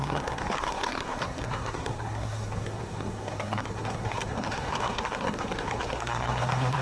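Nissan 200SX engine heard from inside the cabin while lapping a race track, its note stepping down and climbing again with throttle and gear changes over road noise. A sharp click about half a second in.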